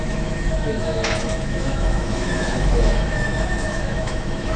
unna, morgenstraße, greek fast food
inside the popular local greek fast food station
soundmap nrw - social ambiences and topographic field recordings
Deutschland, European Union